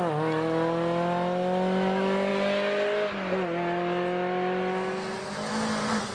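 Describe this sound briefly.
Škoda Felicia Kit Car rally car's engine pulling hard through the gears.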